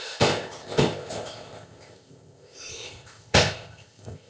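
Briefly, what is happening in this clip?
A metal baking pan being put into an oven: a run of knocks and clunks with scraping between them as the oven door is opened, the pan slid in and the door shut.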